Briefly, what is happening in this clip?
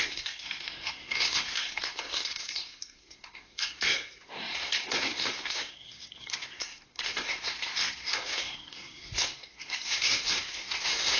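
Tight plastic wrapping crinkling and rustling in irregular bursts as it is pulled off a replacement steel blade for a plastering spatula, with a few sharp clicks.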